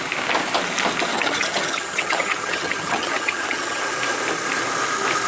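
HO-scale model train running past on sectional track: wheels clicking irregularly over the rail joints, with a steady motor whine from the model diesel locomotive coming in about halfway through as it draws near.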